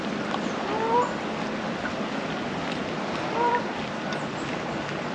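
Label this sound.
goose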